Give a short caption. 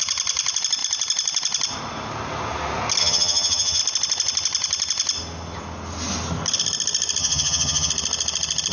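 Woodpecker calling in long, fast rattling trills of sharp, high notes, three runs of them split by two short pauses.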